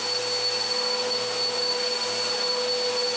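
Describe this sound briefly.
Corded vacuum cleaner running on a rug: a steady rush of air with a constant motor whine.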